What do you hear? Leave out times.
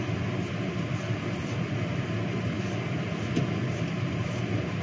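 Steady hum and whoosh of a kitchen ventilation fan, with faint light clicks now and then.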